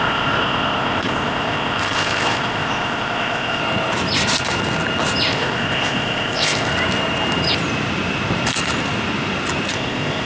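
Hands working a ripe jackfruit with a large knife, cutting into the rind and tearing the bulbs from the stringy pulp: a few sharp cracks and short rustling, tearing sounds, over a faint steady high tone in the background.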